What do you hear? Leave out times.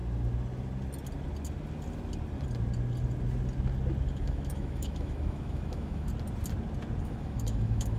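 Car engine and road noise heard from inside the cabin of a moving Ford.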